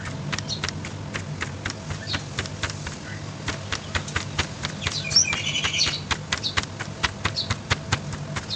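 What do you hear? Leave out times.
A flat paintbrush dabbing and tapping on textured cardboard in quick, light, irregular ticks. A bird chirps briefly several times.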